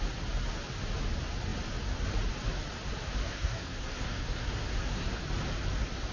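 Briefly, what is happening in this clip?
Steady rushing noise with a deep rumble underneath, unbroken throughout.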